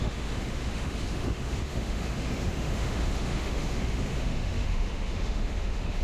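Bus travelling at speed through a road tunnel: a steady rush of engine, tyre and wind noise, heaviest in the low end, with wind on the microphone. A short high-pitched tone sounds right at the start.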